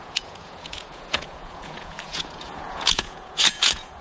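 Sharp metallic clicks and clacks from an AR-15 carbine and its sling hardware being handled: a couple of light clicks in the first second and a half, then four louder clacks close together in the last second and a half.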